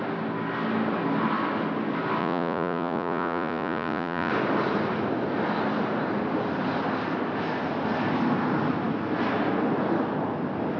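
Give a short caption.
Airbus A330-300's twin Pratt & Whitney PW4000 turbofans at takeoff thrust.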